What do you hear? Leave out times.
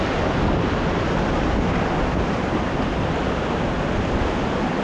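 Rushing whitewater of a river rapid churning around an inflatable raft, a steady, loud roar, with wind on the microphone.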